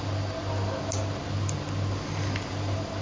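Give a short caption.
Hands handling a Huawei Y7 Prime phone over bubble wrap: a few short sharp clicks and taps.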